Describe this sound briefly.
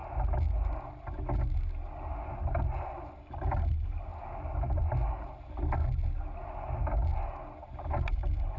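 Rowing shell under way with four oarsmen.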